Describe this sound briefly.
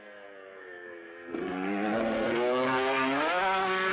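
Motocross bike engine revving hard and accelerating through the gears.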